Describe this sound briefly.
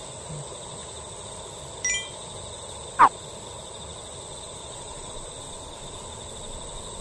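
Evening outdoor ambience with a steady high-pitched insect drone. A few short clinks and ticks stand out.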